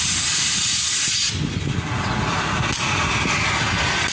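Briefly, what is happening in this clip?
Oxy-fuel cutting torch cutting through steel plate with a loud, steady hiss.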